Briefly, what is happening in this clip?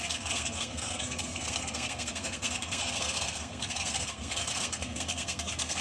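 Drag race car engine running loudly and steadily at the starting line.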